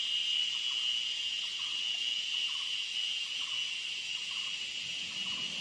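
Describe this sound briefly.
Jungle insects in a dense chorus: a steady, shrill high-pitched drone.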